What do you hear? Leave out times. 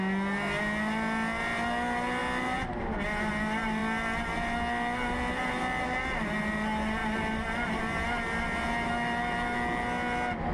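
Rally car engine heard from inside the cockpit at full effort: it climbs through the gears.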